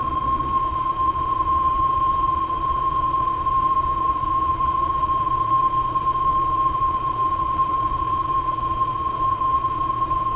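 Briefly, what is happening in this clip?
Kudo3D Titan 1 resin 3D printer's build-plate stepper motor whining at one steady high pitch.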